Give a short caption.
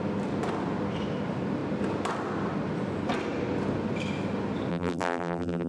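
Squash rally.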